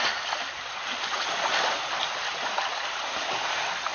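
Water sloshing and splashing in a pool as bathing elephants roll and move about in it, a steady rush of churning water.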